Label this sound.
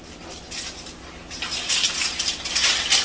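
scraping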